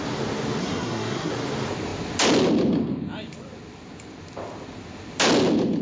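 Two rifle shots about three seconds apart, each with a long echoing tail in an indoor range, and a few faint clicks between them. Before the first shot there is a steady rushing noise.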